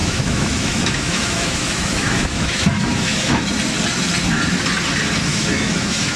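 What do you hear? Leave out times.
Forging-shop noise around an Anyang C92K-31.5KJ CNC hydraulic die forging hammer: a steady, loud machinery hiss and low rumble, with a few sharp knocks.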